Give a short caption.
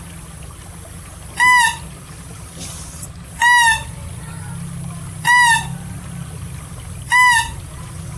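Calls presented as the Philippine mouse deer's (Balabac chevrotain).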